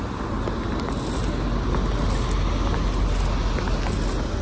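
Small scattered clicks and rustles of hands working a backlash out of the line on a baitcasting reel, over a steady background hiss. The tangle comes from loose line and a reel brake weakened by getting wet.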